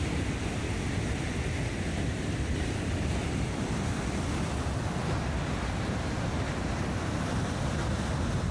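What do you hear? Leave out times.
Waterfall in heavy flood flow, a steady, unbroken rushing roar of water plunging over a rock lip.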